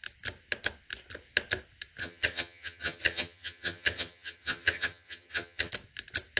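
Freshly rebuilt hydraulic bottle jack being pumped by hand, clicking several times a second with each stroke of the pump as the ram rises: the jack is lifting again.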